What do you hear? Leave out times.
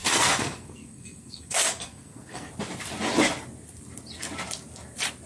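Slime being squeezed and pulled apart in the hands.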